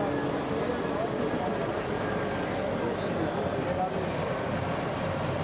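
Several people talking indistinctly over the steady running of truck engines and road traffic.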